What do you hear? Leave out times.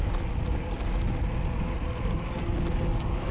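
Wind buffeting the camera microphone as a bicycle rides along a paved path, a steady low rumble, with scattered light clicks and knocks from the moving bike.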